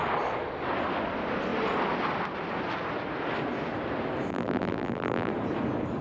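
A formation of F-16 fighter jets flying overhead, their engines a loud, steady jet roar.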